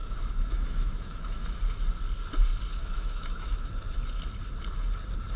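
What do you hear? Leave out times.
Sea water sloshing and lapping around a small board afloat on the open sea, over a constant low wind rumble on the microphone.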